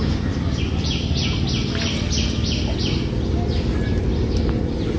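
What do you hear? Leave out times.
Small birds chirping in repeated quick runs of high notes over a steady low background rumble.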